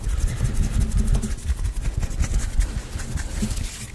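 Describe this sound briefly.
Close-miked hand sounds.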